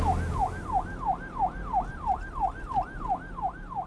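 Siren sounding a fast yelp, its pitch sweeping up and down about three times a second over a steady low rumble, fading away near the end.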